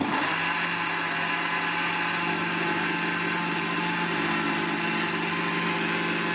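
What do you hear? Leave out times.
A few knocks and clicks.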